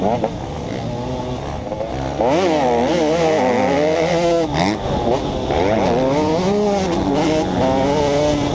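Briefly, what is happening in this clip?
2011 KTM 150 XC's single-cylinder two-stroke engine under riding load, revving up and down again and again as the throttle is worked through the gears.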